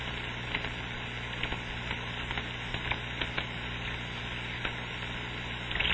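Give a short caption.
Radio receiver's audio on the 11-metre band with no station coming through: a steady hiss of band noise and static over a low hum, broken by short crackles now and then.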